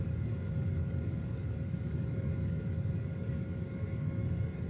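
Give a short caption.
Inside the cabin of a Boeing 737-800 at takeoff thrust through lift-off and initial climb.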